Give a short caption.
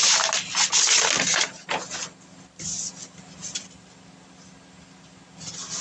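Paper pattern sheets and stretch knit fabric rustling and sliding across a table as they are handled, in a series of irregular bursts.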